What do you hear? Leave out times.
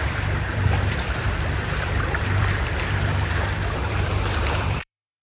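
Motor boat under way: a steady low engine drone, with water rushing past the hull in swells and wind on the microphone.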